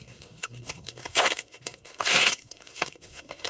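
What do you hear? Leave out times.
Paper mailing envelope being torn open by hand, with paper rustling and crinkling as the parcel inside is pulled out and handled.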